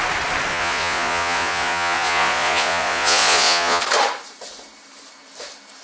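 Crowd applause and cheering, a steady wash of clapping that swells briefly and then cuts off sharply about four seconds in as the glass balcony door is shut. A few faint knocks and clicks follow.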